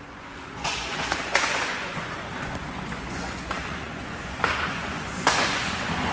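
Ice hockey play on an indoor rink: four sharp hits from sticks, puck and skates on the ice, each trailing off in a hiss, over a steady rink background.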